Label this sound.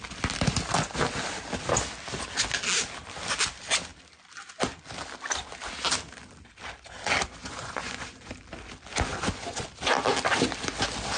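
bubble wrap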